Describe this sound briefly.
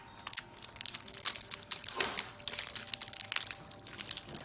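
Crinkling and tearing of a snack bar's wrapper as small fingers peel it open, a dense run of irregular crackles.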